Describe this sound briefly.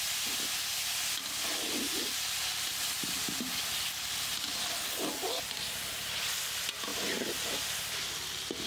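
Diced chicken sizzling loudly in hot oil in a large iron karahi, stirred with a perforated metal spatula that now and then clicks and scrapes against the pan.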